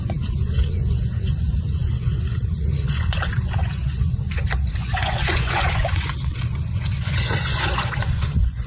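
Shallow paddy water splashing and sloshing as a person wades in, with dry palm fronds rustling under his hands, louder about five and seven seconds in, over a steady low rumble.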